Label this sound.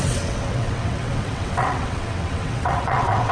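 food preparation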